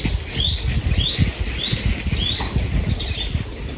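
A bird calling outdoors: four short rising notes, about one every two-thirds of a second, faint over a low rumble.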